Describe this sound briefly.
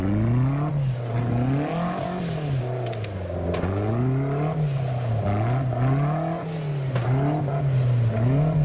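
Modified off-road 4x4's engine revving up and down over and over as it crawls over rocks.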